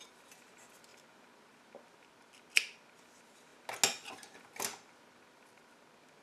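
Small scissors snipping yarn ends, a few short sharp snips about two and a half, three and a half and four and a half seconds in.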